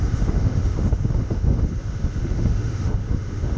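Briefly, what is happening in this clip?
Wind buffeting the microphone of a handlebar-mounted camera on a moving motorcycle, with the Royal Enfield Interceptor 650's parallel-twin engine running steadily underneath.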